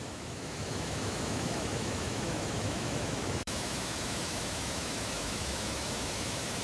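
Steady rush of a waterfall pouring into a pool. It grows louder about a second in, breaks off for an instant just after the middle, then carries on louder.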